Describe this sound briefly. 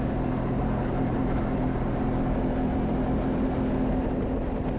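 Sea-Doo personal watercraft engine running steadily under way, with wind and water rush on the microphone.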